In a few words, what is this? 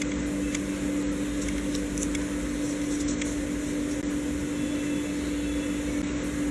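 hum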